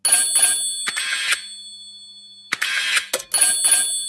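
Short bursts of bell-like ringing, about five of them, with a pause of about a second in the middle.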